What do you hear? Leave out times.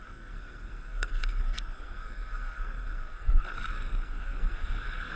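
Small boat on the water.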